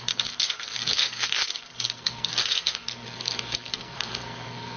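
2011 Topps baseball cards and packs being handled: quick papery clicks and crinkles, dense for the first three seconds and sparser after that.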